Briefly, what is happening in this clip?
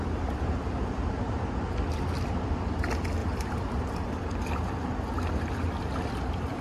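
Steady rush of a shallow, rippling river flowing past, with a low rumble underneath and a few faint sharp ticks scattered through it.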